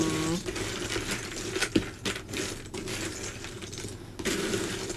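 Cardboard jigsaw puzzle pieces rustling and clicking against each other and the wooden tabletop as hands sift through a loose pile, with a few sharper clicks scattered throughout.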